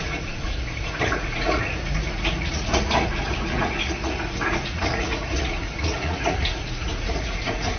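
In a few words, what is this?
room noise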